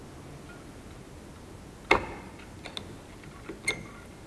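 Hand pop-rivet tool being squeezed on a bracket: one sharp click about one and a half seconds in, then a few fainter clicks about a second and two seconds later.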